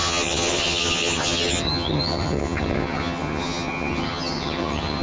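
High-pitched, pulsing insect buzzing that stops about two seconds in. A brief loud rush of noise comes as it stops and another near the end, with a few faint short rising chirps in between.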